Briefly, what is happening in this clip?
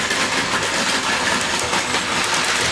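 Battery-powered Plarail Advance toy train, coupled E5 and E6 Shinkansen models, running on plastic track: a steady mechanical running noise from the motor, gears and wheels.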